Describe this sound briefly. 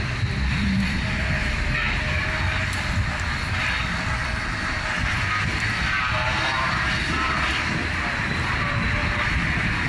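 City street ambience.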